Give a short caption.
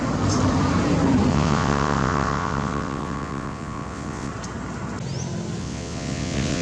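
Road traffic: passing vehicles.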